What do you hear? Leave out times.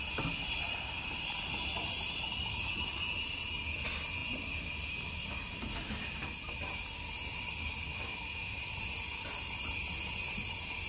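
USATC S160 2-8-0 steam locomotive hauling its train up a steep gradient: a steady steam hiss over a low rumble, with occasional sharp clicks.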